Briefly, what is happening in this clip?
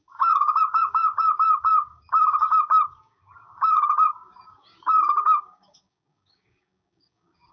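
Zebra dove cooing.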